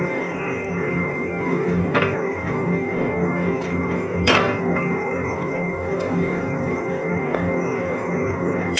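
A steel spoon clinking and scraping against a steel bowl and a metal kadai as ghee is scooped into the pan: a few soft, separate clinks over a faint steady hum, with the loudest scrape near the end.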